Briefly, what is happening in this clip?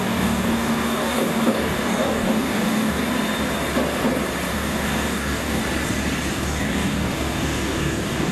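Class 166 Networker Turbo diesel multiple unit pulling out of the station, its underfloor diesel engines working under power.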